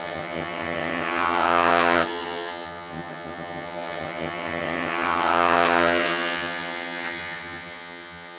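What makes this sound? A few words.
bus horn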